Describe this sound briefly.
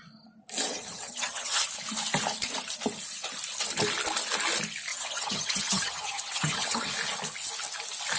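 Water running from a tap into a steel plate, with splashing as small eggplants are rubbed clean by hand.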